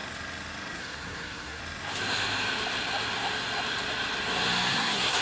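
Small moped engine running, revving up sharply about two seconds in and rising again to a higher, steady note around four and a half seconds in.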